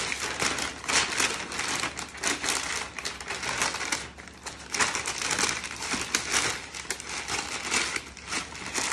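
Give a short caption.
Sheets of newspaper being crumpled and twisted by hand: a continuous crackling rustle full of sharp crinkles.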